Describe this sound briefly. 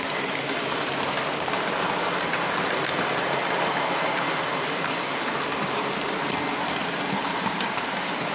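HO-scale model train rolling along the track: a steady rushing noise of wheels on rail, with scattered sharp clicks as the wheels cross rail joints and turnouts.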